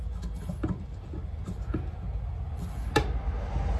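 Light metal clicks and taps from handling the Corvette's fuel door hinge assembly as its small screws are snugged up, with one sharper click about three seconds in, over a steady low hum.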